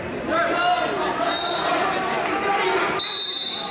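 Voices calling out in a large echoing gym during a wrestling bout. A shrill steady whistle blast comes about three seconds in, the referee's whistle stopping the action.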